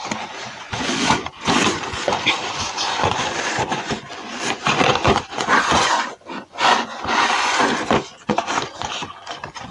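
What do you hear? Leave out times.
A cardboard doll box being opened by hand: irregular scraping, rustling and tearing of the cardboard packaging, with sharp knocks and snaps in between.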